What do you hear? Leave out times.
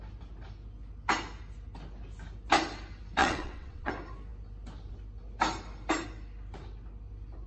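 Wing Chun wooden dummy (mook yan jong) being struck as a student works through the form: sharp wooden knocks and clacks of forearms and hands hitting its arms and trunk, at uneven intervals.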